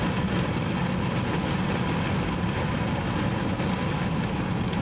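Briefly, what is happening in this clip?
Steady road noise inside a car cruising at highway speed: tyre and engine drone heard through the cabin, with a faint steady whine above it.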